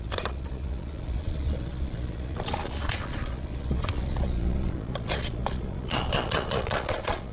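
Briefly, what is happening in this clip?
A car's engine running at low speed under clusters of sharp crackles and crunches as its tyre rolls over and crushes objects.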